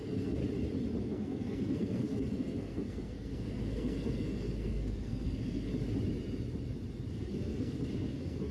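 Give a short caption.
A pair of E402B electric locomotives passing at speed through a station.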